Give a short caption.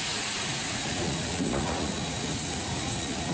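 LMS Princess Royal class 4-6-2 steam locomotive 'Princess Elizabeth' with a steady hiss of steam escaping low at the front from its cylinder drain cocks.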